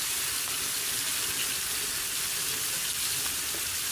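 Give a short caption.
Masala-marinated fish steaks sizzling in oil on a flat tawa griddle, a steady frying hiss.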